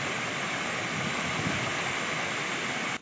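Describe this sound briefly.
Waterfall: water falling and crashing into its pool, a steady, loud rushing.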